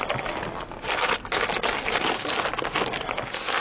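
A foil snack wrapper crinkling and tearing as it is opened by hand, a rapid crackle that starts about half a second in and carries on.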